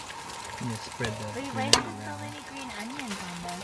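Korean pancake batter with green onions frying in a pan on a portable gas stove: a steady sizzle. A utensil knocks once against the pan about two seconds in.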